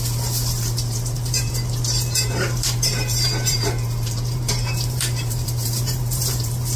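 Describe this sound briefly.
Kitchen utensils clinking and scraping in a frying pan as eggs are cooked and turned with a spatula.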